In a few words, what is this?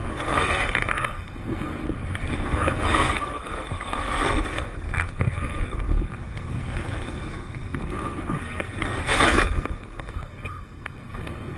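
skis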